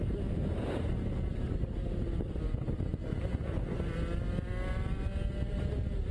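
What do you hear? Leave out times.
A 125cc two-stroke TAG kart engine heard onboard at racing speed. Its pitch climbs on the straights and drops off into the corners several times over, under steady wind rumble on the microphone.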